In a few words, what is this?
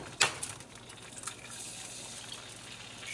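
frying pan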